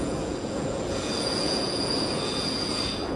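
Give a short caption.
Moscow Metro retro train of Nomernoy-type cars running on the rails with a constant rumble.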